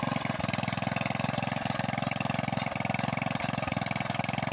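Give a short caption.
Small single-cylinder engine of a mini rotary cultivator running steadily while its tines churn the ground. The engine is smoking heavily, which the owners put down to worn, loose piston rings.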